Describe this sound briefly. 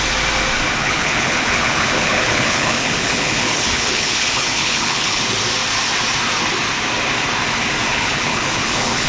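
TOMIX N gauge model trains, a Keisei AE Skyliner set and a JR 169 series set, running on plastic viaduct track: a steady whirring, rolling hiss of small motors and wheels on rail, with a faint motor whine that rises and fades now and then.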